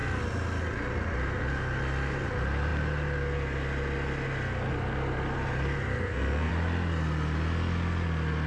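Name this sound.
ATV engine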